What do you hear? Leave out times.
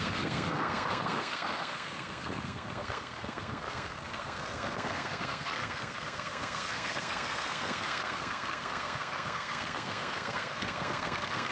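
Wind buffeting the microphone over small surf washing up the beach: a steady rushing noise that swells now and then.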